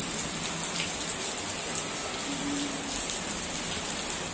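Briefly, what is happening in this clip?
Heavy rain falling steadily on leaves and splashing into standing floodwater: an even hiss, brightest high up, full of small ticks of single drops.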